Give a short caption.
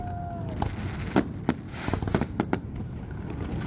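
Fireworks display: shells bursting in sharp bangs at irregular intervals, some in quick clusters, over a continuous low rumble of distant explosions.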